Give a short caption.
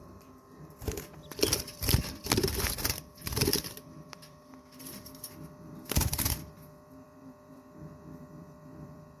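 Budgerigars scuffling and fluttering inside a clay-pot nest box.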